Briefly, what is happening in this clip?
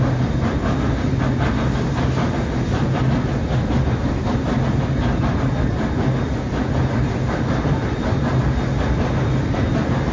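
A train hauled by a Baldwin 2-6-6-2 articulated steam locomotive running through a tunnel, heard from the car right behind the engine: a loud, steady rumble and rail clatter with steam hiss, echoing off the tunnel walls.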